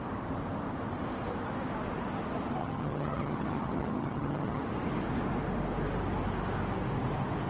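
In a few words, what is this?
jet engine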